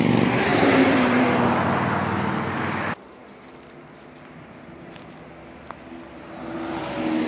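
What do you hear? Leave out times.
Vehicle engines running in several clips joined by hard cuts: a few sharp clicks.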